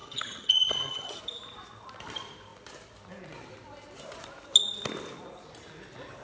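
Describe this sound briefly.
Badminton rally on a wooden sports-hall court.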